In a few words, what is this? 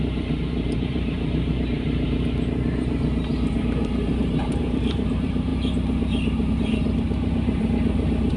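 combine harvester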